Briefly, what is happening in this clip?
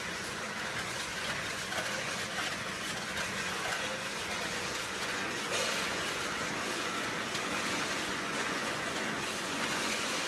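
Automatic can seaming machine running with its can conveyor, a steady, dense mechanical clatter.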